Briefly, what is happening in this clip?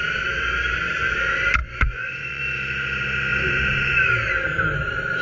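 Haas ST-15Y CNC lathe turning a round bar: the spindle drive whines in several steady high tones over a low rumble.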